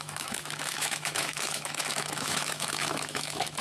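Clear plastic bags holding a Gunpla model kit's plastic sprues crinkling and crackling steadily as they are handled and lifted out of the kit box.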